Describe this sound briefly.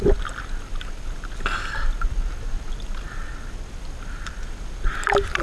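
Water sloshing and gurgling around a waterproof camera held at the surface, with several louder splashes as it is moved in and out of the water.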